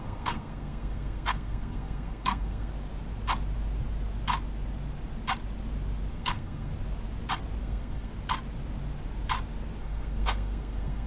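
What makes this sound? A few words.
clock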